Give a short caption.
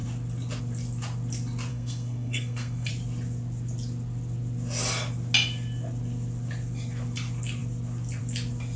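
Eating sounds.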